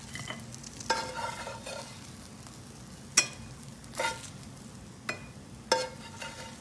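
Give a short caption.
Oil sizzling in a non-stick frying pan as fried chicken wings are stir-fried with diced peppers, shallots and garlic, a metal utensil scraping and knocking against the pan.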